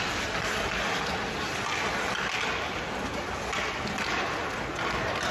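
Ice hockey play: hockey sticks clacking on the puck and ice, with skates scraping, heard as about a dozen irregular sharp clacks over a steady rink hubbub.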